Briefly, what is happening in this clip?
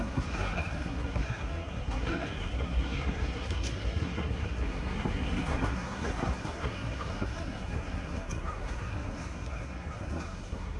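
Steel-wheeled passenger coaches rolling past.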